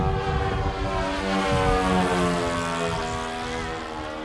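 Twin propeller engines of a large radio-controlled scale model Nakajima J1N Gekko flying past. Their engine note falls steadily in pitch as the model goes by, loudest about two seconds in, then fades.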